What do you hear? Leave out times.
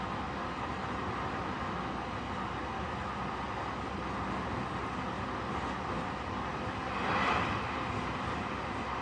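Running sound of a JR E531 series electric multiple unit at steady speed, heard inside its motor car.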